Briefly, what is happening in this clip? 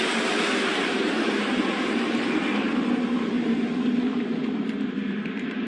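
A pack of Japanese auto race motorcycles, 600 cc twin-cylinder racing engines, running at speed on a trial lap.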